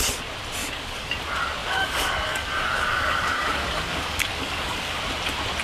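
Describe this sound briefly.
Steady rain falling.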